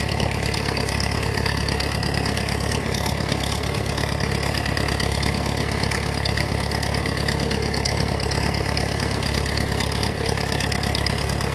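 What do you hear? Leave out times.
Tractor diesel engine running steadily while pulling a cage-wheel plough through a weedy field.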